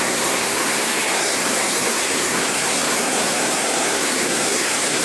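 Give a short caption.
Steady rush of falling water from waterfalls.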